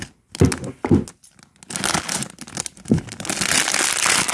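Clear plastic Lego parts bags crinkling as they are handled and rummaged through, with a few thumps, the loudest about a second in, and steady crackling from about two seconds in.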